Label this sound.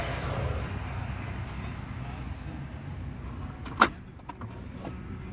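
truck cab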